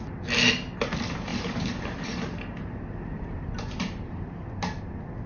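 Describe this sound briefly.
Handling noise from a large stiff sheet of material: scattered rustles and light knocks.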